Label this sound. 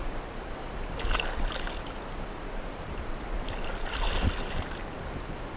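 water splash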